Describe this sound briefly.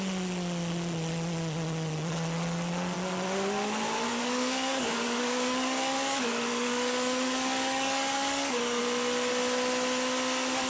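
Onboard sound of the Toyota TS 040 Hybrid LMP1 prototype's V8 racing engine at speed, over constant wind and road hiss. The engine note drops under braking.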